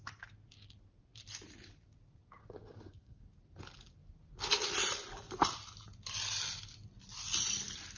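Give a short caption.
Small plastic containers of slime toppings (sprinkles, foam beads, glitter) being handled and emptied into a glass tray of slime: irregular bursts of handling noise, some short and sharp, with quiet gaps between.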